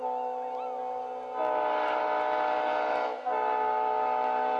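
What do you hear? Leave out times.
Leslie RSL-3L-RF three-chime air horn blowing a long held chord.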